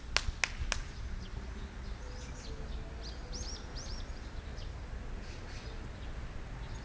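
Steady low outdoor rumble with four sharp clicks in quick succession in the first second, then small birds chirping a few seconds in.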